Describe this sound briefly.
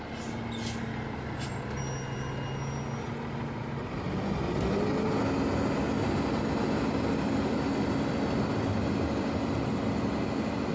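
Diesel engine of a Lodal split-body side-loader garbage truck running as the truck pulls up.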